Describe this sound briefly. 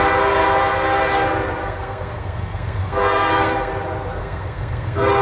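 Air horn of an approaching CSX freight train's lead diesel locomotive sounding a string of about six blasts, mostly long with one shorter, over the steady low rumble of the train.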